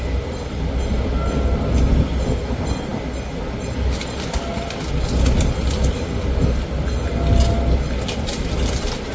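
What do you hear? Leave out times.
Steady low rumble on a ship's deck that swells now and then, with scattered light clicks and crackles.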